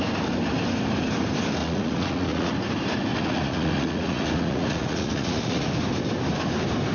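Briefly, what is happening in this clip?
Freightliner Class 66 diesel locomotive approaching and passing at the head of a long container freight train.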